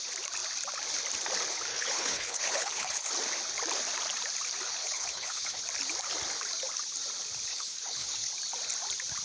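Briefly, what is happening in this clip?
Water sloshing and splashing right at the microphone as a swimmer kicks with fins at the surface, in uneven strokes. Under it runs the steady rush of a small waterfall pouring into the pool.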